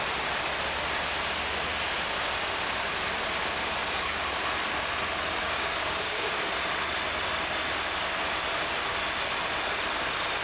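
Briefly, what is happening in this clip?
Mobile crane's diesel engine running steadily under load during a lift.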